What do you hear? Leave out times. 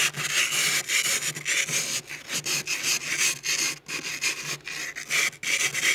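Plastic card scraping soft, thick frost off a freezer wall: a long run of quick, rasping strokes.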